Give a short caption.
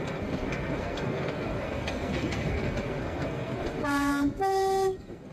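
Class 108 diesel multiple unit running along the line, wheels clicking over the rail joints.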